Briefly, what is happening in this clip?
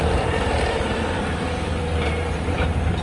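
Compact track loader's diesel engine running under load as it scrapes back and forth through dirt clods.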